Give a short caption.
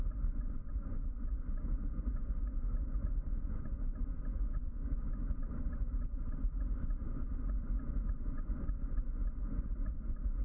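Steady wind and road rumble on a GoPro mounted on a road bike riding at speed along a highway.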